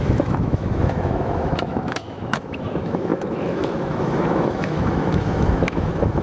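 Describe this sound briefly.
Skateboard wheels rolling on smooth concrete, with sharp snaps of the tail popping and the board landing during kickflip attempts.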